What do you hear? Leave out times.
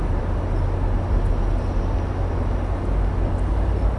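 Steady low rumble of city background noise.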